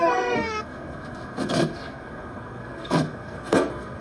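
A high, drawn-out, wavering cry in the first second. Then two short scuffs and a single sharp knock near the end, the loudest sound.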